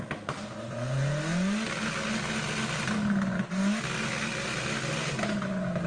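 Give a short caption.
Off-road 4x4 competition vehicle's engine revving hard and dropping back over and over as its tyres churn through deep mud.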